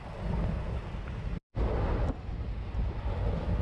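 Running noise of a moving passenger train heard from inside the coach: a steady low rumble of the wheels on the rails, with wind rushing in through the open barred window. The sound cuts out for a moment about one and a half seconds in.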